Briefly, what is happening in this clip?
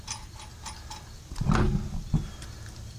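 Lug nuts being spun by hand onto the wheel studs, a steady run of small metallic clicks as the nuts turn on the threads.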